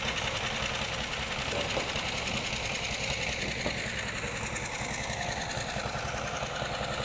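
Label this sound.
hammer, concrete mixer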